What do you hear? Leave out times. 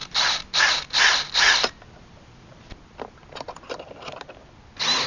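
DeWalt DCD777 cordless drill/driver with its clutch ratcheting on a screw.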